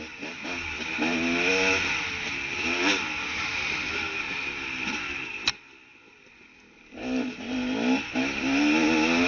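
Enduro dirt bike engine revving up and down as it is ridden along a rough forest trail. About five and a half seconds in there is a sharp click, the sound drops away for over a second, and then the revving picks up again.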